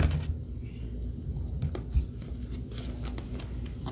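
Hands handling trading cards and a clear plastic card holder: light rustling with scattered short clicks and taps.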